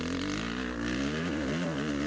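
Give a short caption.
Kawasaki four-stroke single-cylinder dirt bike engine at race pace, revving up and dropping back again and again as the rider accelerates, shifts and rolls off between corners.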